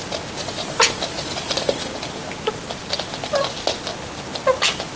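Mostly quiet, with faint scattered clicks and taps from Bengal cats' paws and claws on a laminate floor, and two short, soft chirps from a Bengal cat near the end.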